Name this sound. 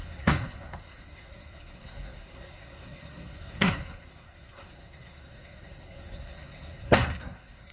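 demolition impact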